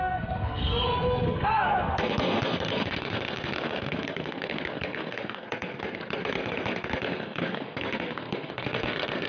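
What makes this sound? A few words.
rifle fire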